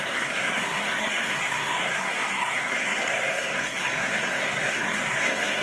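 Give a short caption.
Steady applause from a large theatre audience, heard off a television broadcast.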